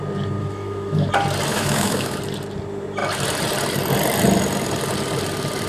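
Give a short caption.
Industrial sewing machine stitching a seam, running in three spells with two short pauses. A steady low motor hum carries on underneath throughout.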